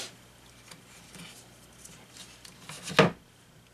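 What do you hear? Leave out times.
Hand handling noise from a small shaded-pole fan motor and a nylon cable tie being worked around it: light plastic rustles and ticks.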